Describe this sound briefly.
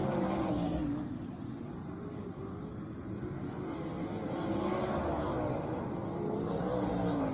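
A field of 410 sprint cars racing at speed, their 410-cubic-inch V8 engines running hard, the pitch rising and falling as drivers come off and back on the throttle. The sound swells and fades over and over as cars pass close by.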